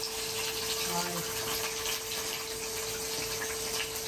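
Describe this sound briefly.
Large pieces of fish going into hot cooking oil in a frying pan.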